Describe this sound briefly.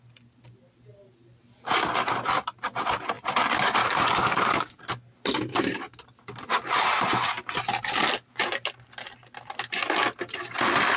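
Clear plastic blister packaging crinkling and clicking as an action figure and its spare parts are handled and pulled out of the tray.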